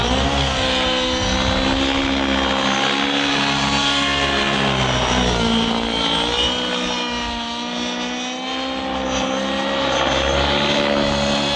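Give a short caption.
An RC helicopter's OS 91HZ-R two-stroke nitro glow engine running at speed in flight, with the whoosh of its rotor blades. The engine note rises and falls over and over as the helicopter manoeuvres.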